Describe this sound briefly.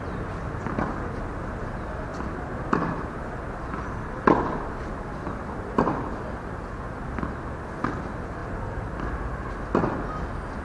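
Tennis ball struck back and forth by rackets in a rally on a hard court.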